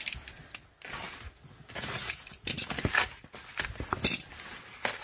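Snap-off utility knife cutting through packing tape on a cardboard box, with irregular scrapes, clicks and rustles of cardboard being handled.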